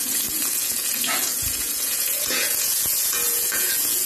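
Sliced onions sizzling in hot oil in a metal pan, a steady hiss. In the second half a metal spatula scrapes and clicks against the pan a few times as they are stirred.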